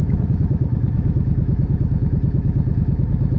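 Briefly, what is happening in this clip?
Yamaha V-Star 650's V-twin engine idling through Vance & Hines Short Shots exhaust, an even, rapid low pulse.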